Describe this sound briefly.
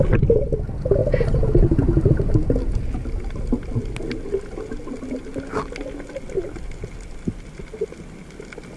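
Water sloshing and gurgling around a camera in the sea, a low rumble dotted with small clicks.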